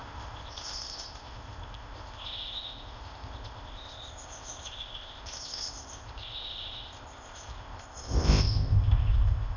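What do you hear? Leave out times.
Songbirds chirping and calling.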